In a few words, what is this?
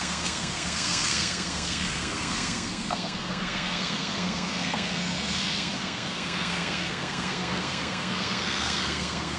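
airplane engine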